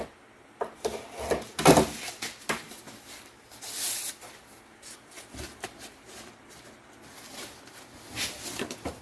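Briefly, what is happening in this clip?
Stiff cardboard being handled and fitted against a UTV's roll cage tubing: scattered rustles, scrapes and knocks at irregular moments.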